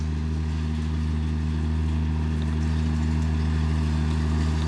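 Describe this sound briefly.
Deutz tractor's diesel engine running at steady working revs as it pulls a twin-rotor hay rake. It grows steadily louder as the tractor comes close.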